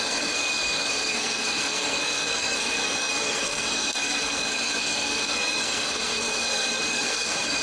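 Steady mechanical whir and hiss with several even high-pitched tones, unchanging throughout, and one sharp click about four seconds in.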